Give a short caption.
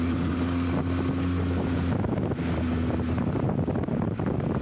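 Benelli TRK 502 X's parallel-twin engine running while riding, its pitch rising and falling several times with the throttle, with wind noise on the microphone.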